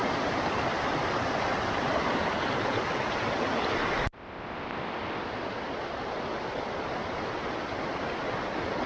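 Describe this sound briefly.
River water rushing steadily past, an even hiss of flowing water.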